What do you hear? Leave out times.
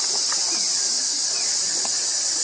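Steady, high-pitched insect chorus that runs on without a break.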